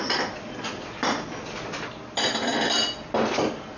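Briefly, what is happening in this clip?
Tableware at a meal: tea glasses on saucers, plates and cutlery clinking and knocking on the table in a series of separate short knocks and chinks.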